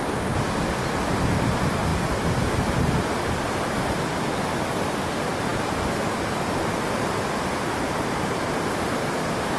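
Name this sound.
river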